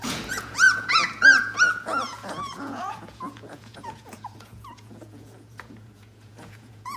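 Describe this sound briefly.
A litter of 18-day-old yellow Labrador Retriever puppies whimpering and yelping in short high-pitched calls as they crawl over one another.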